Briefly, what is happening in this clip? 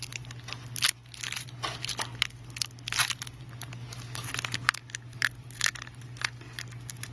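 Thin clear plastic film being peeled and crinkled off a phone's screen assembly by hand, giving irregular crackles throughout. A steady low hum runs underneath.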